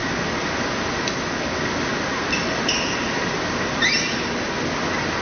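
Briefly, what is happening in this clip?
Steady background noise of the sports hall.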